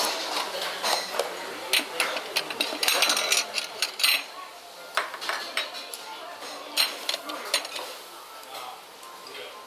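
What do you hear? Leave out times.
Chopsticks clicking and tapping on ceramic plates, with dishes being handled and clinking.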